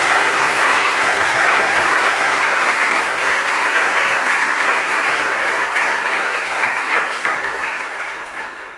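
Audience applauding, a dense, even clapping that holds steady for about nine seconds and then dies away near the end.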